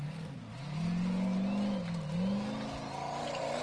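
Formula Offroad buggy's engine revving hard as it climbs a steep dirt bank on paddle tyres. The pitch rises and falls as the throttle is worked, with a dip about two seconds in before it climbs again.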